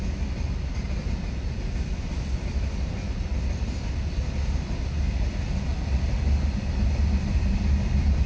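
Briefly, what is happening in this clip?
Freight train of open-top box wagons rolling steadily past.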